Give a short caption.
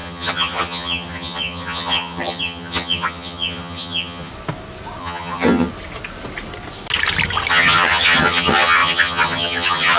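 Water splashing and sloshing in a metal basin as pork bones are washed by hand.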